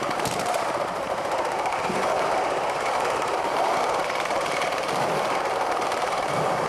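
Skateboard wheels rolling steadily over a smooth tiled floor, a continuous rolling roar with a few soft thuds as the board passes over tile joints or the rider shifts weight.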